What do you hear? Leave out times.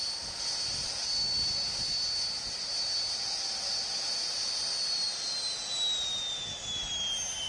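Jet engine on a dune-buggy jet car running while the car stands still, a loud whine over a rushing exhaust hiss.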